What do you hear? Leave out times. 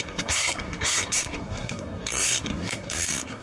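Socket ratchet with a 14 mm socket clicking in repeated bursts as it is swung back and forth, loosening a motorcycle's front brake caliper bolts.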